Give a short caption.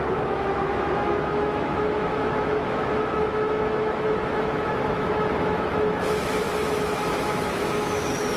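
An EP2K DC electric locomotive pulling a passenger train out of the station, passing close by. It gives a steady electrical hum of a few held tones over the rolling noise of wheels and carriages.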